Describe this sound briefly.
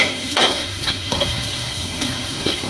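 Metal spatula stirring sliced garlic and shallots frying in a wok, with a soft sizzle underneath. The spatula gives irregular sharp scrapes and clicks against the pan.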